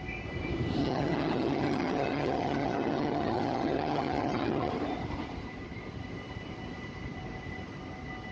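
NS double-deck intercity train passing over a level crossing: the rail noise builds about half a second in, stays loud for some four seconds, then fades away. The crossing's warning bells ring steadily underneath.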